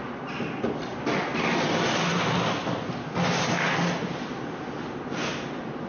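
Large cardboard box scraping as it is pushed and shifted on a wooden pallet: a long rasping stretch starting just over a second in, then a shorter one about three and a half seconds in.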